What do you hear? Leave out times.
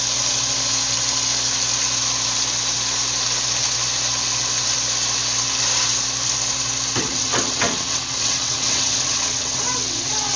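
Butter melting and sizzling on chicken masala in a pot over a gas flame, stirred with a wooden spoon. A steady frying hiss.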